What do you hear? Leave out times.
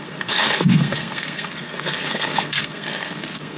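Dead lower spruce twigs being snapped off by hand and gathered, with irregular sharp cracks and rustling of branches.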